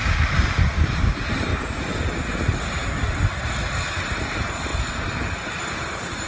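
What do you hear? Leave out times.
Small jet turbines of a jet-powered flying hoverboard running loud, their whine rising and falling as it hovers and comes in to land.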